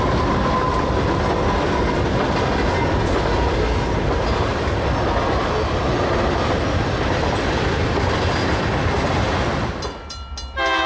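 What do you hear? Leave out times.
BNSF diesel freight train running past, with rumbling wheel and rail noise over the locomotive's low engine hum.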